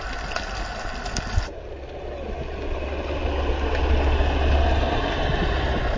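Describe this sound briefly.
Underwater ambience picked up by a camera beneath the surface: a muffled, steady watery hiss with scattered sharp clicks and crackles.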